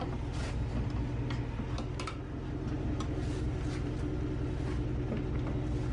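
A vehicle engine idling with a steady low hum, under scattered light clicks and scrapes as a long-reach lockout rod is worked through a car door wedged open at the frame.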